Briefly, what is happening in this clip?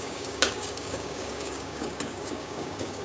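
Wooden spatula stirring and scraping a sizzling onion, tomato and spice masala with fresh curd in a pressure cooker, over a steady frying sizzle, with occasional light knocks against the pot.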